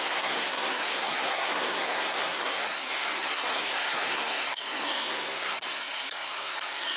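Loud, steady sawmill machinery din: lumber conveyors with chains and boards clattering and rattling, with a brief break about four and a half seconds in.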